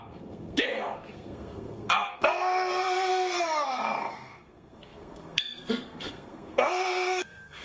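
A man's long drawn-out yell while lifting a dumbbell, falling in pitch at its end. A shorter shout comes near the end, with a few sharp knocks between.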